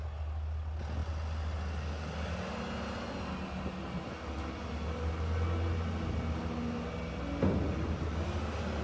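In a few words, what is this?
dump truck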